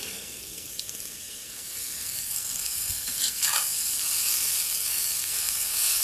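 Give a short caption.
Sliced onion sizzling in hot fat with frying meat in a cast-iron kazan.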